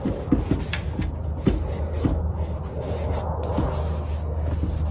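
Cloth wiping and rubbing along a painted wooden chair frame, a continuous scratchy rubbing with small taps and clicks scattered through it, over a steady low hum.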